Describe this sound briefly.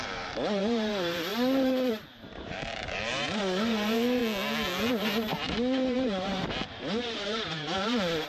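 Motocross dirt bike engines revving as they race, pitch rising and falling again and again as the riders work the throttle and shift.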